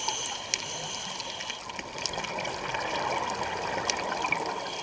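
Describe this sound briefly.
Scuba regulator breathing heard underwater.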